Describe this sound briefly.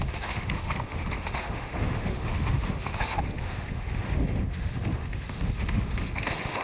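Downhill mountain bike ridden fast on a loose dirt trail: wind rushing over the microphone, tyres crunching over dirt, and the bike clattering and knocking over bumps.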